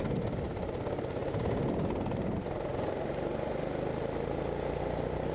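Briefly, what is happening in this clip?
Club kart's small engine running hard as the kart laps, heard from on board. Its pitch sags and climbs again as the kart slows for corners and accelerates out of them.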